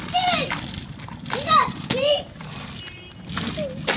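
Young children's voices: several short, high-pitched wordless calls and babble, with no clear words.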